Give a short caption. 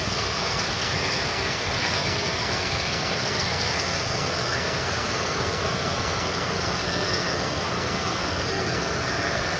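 Diesel locomotives passing at low speed close by, their engines running with a steady drone over the rumble of the wheels.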